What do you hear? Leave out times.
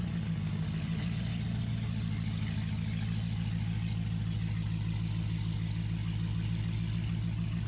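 Supercharged Dodge Challenger Hellcat V8.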